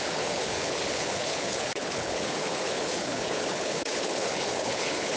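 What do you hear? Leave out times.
Heavy rain pouring down on a paved courtyard, a steady, even hiss.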